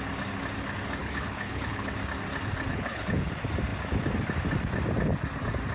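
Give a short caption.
Scania R580 truck's V8 diesel engine idling steadily.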